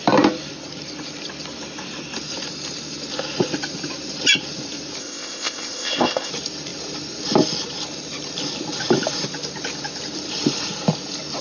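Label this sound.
water tap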